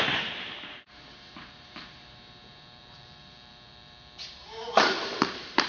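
Tennis ball hits, racket on ball and ball on court, sharp cracks that ring out with an echo in an indoor tennis hall: one about a third of half a second in, then a run of them from about five seconds on. Between them, a steady hum.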